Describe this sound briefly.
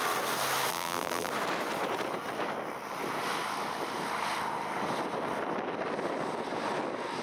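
Christy 463 PC hovercraft running over water, its engines and ducted thrust propeller droning.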